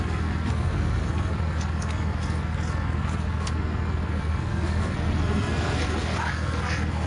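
Bulldozer's diesel engine running steadily at work, with scattered sharp clicks and knocks over it.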